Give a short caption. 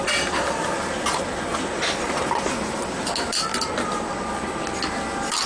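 Light clicks and taps of small hard objects being handled, about a dozen at uneven intervals, over a faint steady background hum.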